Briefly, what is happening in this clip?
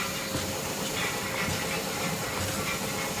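Manual band saw for cutting toilet-paper logs, running with a steady noise as its blade cuts through the tissue log.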